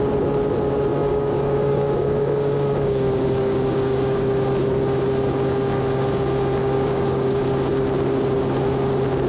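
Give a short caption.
Electric motor and propeller of an E-flite Turbo Timber Evolution RC plane running at steady throttle.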